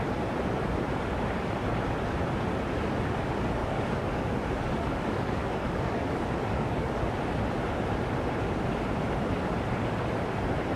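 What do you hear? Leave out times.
Steady rushing noise.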